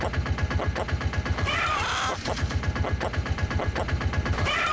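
An engine running with a fast, even low pulse, like a small motorbike or auto-rickshaw idling. Over it, a short chicken squawk comes about every three seconds, set into the rhythm of the trailer's sound mix.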